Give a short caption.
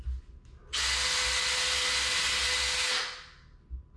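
Cordless drill boring two handle holes through a cabinet door guided by a drilling jig.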